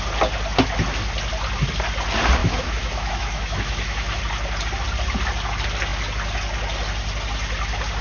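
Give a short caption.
Steady trickle of water from a running aquarium filter.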